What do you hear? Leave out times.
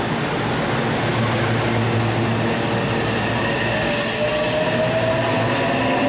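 Meitetsu 3300-series electric train standing at the platform with a steady electrical hum.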